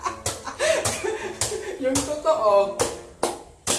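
Kitchen knife chopping into the husk of a green young coconut: several irregular, sharp strikes. Laughter and a few words are mixed in.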